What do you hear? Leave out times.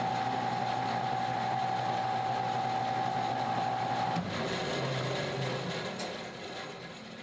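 A 14-inch bandsaw is switched on with a freshly fitted blade, test-run to check the blade's tracking.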